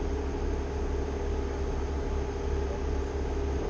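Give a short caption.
Heavy machine's engine running steadily at a constant speed, a low drone with a steady hum.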